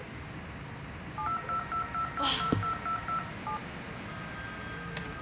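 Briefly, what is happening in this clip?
ATM keypad beeping as keys are pressed.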